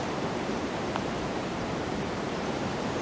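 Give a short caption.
Steady outdoor hiss of wind and moving water, with no distinct events.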